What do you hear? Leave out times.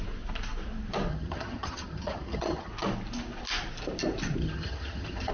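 Sharp clicks and taps from a draughts game in play: pieces being set down on the board and the chess clock being pressed. There are several separate clicks.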